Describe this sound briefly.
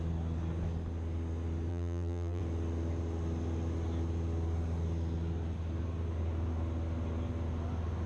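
Cessna 172's piston engine and propeller, heard from inside the cabin, droning steadily in flight with a deep, even hum.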